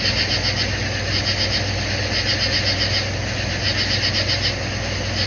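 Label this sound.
insect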